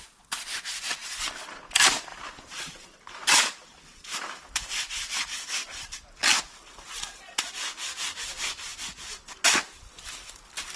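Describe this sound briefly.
Steel shovel scraping over gravelly ground as a pile of wet sand-and-cement mix is turned by hand.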